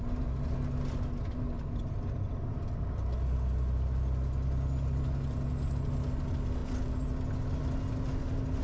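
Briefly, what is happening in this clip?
Diesel engine of a prime mover pulling a single trailer, running steadily under way and heard from inside the cab. The engine note climbs slowly.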